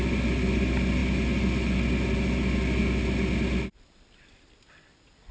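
Floatplane engine and propeller running steadily in flight, a loud even drone that cuts off abruptly about three and a half seconds in, leaving only faint background sound.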